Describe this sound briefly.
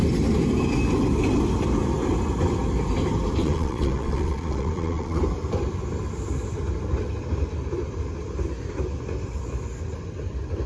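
Nagano Electric Railway electric train running past on the tracks.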